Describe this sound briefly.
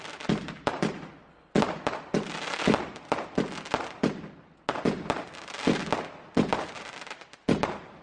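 Aerial fireworks going off in quick succession: many sharp bangs, often several in a row, with crackling between them.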